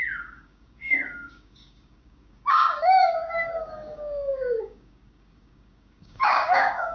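Pekingese dog giving two short falling whines, then howling twice, each howl long and sliding down in pitch.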